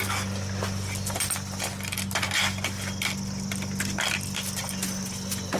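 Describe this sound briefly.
A plastic washing-machine ring clattering and scraping on concrete as a small dog paws and chews at it.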